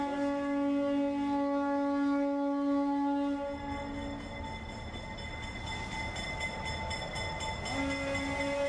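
Train horn sounding a long, steady blast that stops about four seconds in, with the train's rumble between, then a second long blast starting near the end.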